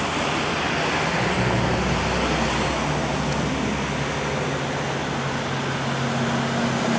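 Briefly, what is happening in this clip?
Road traffic going by in waves.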